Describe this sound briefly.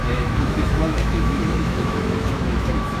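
Street traffic rumbling.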